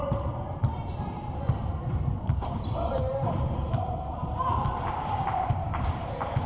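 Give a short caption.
Basketballs bouncing and thudding on a hardwood gym floor during a pickup game, with players' voices calling out indistinctly, all echoing in a large gym.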